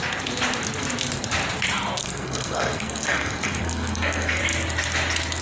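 Rain falling on wet pavement and into a shallow puddle: a steady hiss made up of many small, sharp drop splashes.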